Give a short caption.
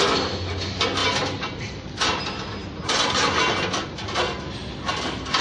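Steel band saw blade being worked onto the saw's wheels by hand: a string of irregular scraping and rattling bursts of metal against metal, about eight in all, with short gaps between them.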